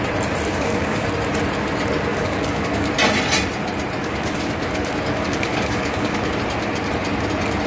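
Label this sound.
machine hum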